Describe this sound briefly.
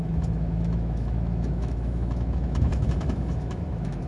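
Truck engine and road noise heard inside the cab while driving at steady speed: a constant low drone, with a few short clicks.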